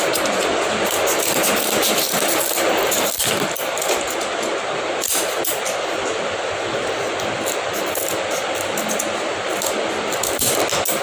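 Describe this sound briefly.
Scissors cutting cardboard: irregular sharp snips and clicks in clusters.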